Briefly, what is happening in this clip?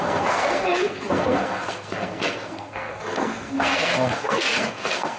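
Horse's hooves knocking and clopping irregularly on the barn floor as it is led out of its stall, with low voices in between.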